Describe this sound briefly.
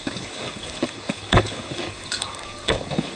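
Cooking utensils knocking and clattering.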